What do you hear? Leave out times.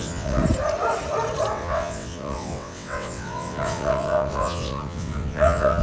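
Chickens clucking repeatedly in short calls.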